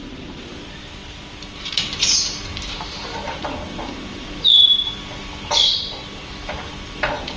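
Pygmy marmosets giving three short high-pitched calls, the loudest a brief whistle about four and a half seconds in, with a sharp click just before the first call.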